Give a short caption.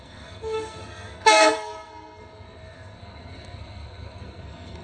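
WDP-4D diesel locomotive's engine running as it approaches, its low rumble growing louder.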